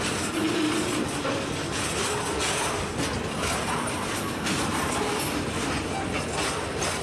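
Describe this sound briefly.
Freight train of covered hopper cars rolling past close by: a loud, steady rumble of steel wheels on rail with rapid clicking as the wheels cross the rail joints.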